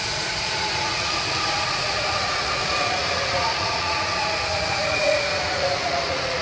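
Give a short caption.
SNCF Z 23500/Z 24500 double-deck electric multiple unit (TER 2N) passing, over a steady rumble of wheels on track. Its traction motors whine in several tones that slide down in pitch. Later a thin high steady squeal comes in, with a couple of muffled thumps.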